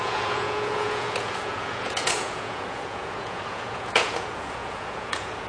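Scattered plastic clicks and knocks from a robot vacuum being handled and turned over on a tile floor while its mop pad is taken off, the sharpest knock about three and a half seconds in, over a steady hiss.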